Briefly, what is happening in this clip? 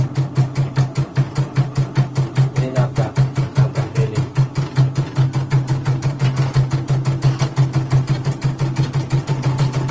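A CNY computerized embroidery machine stitching a design with a rapid, even stitch rhythm. It is a test run after repairing the machine's irregular, messy stitching.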